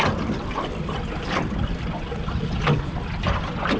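Small waves slapping against the aluminium hull of a small fishing tinny, several short sharp slaps over a steady low rumble.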